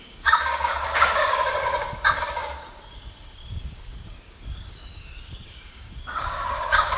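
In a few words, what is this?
wild turkey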